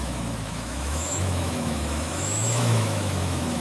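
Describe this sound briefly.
Mitsubishi Canter truck's turbo diesel engine running steadily.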